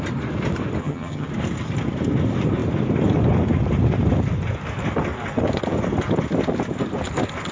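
A boat's engine running as a steady low rumble, with scattered knocks and rustles in the second half.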